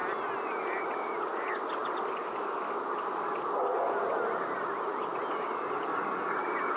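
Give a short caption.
Ospreys calling: a handful of short, high, downward-sliding whistled chirps, scattered through, over a steady buzzing hiss.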